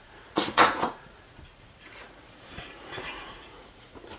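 Steel trowel clinking and scraping as thinset mortar is scooped up and spread: a sharp clink at the start, two more about half a second in, then softer scraping.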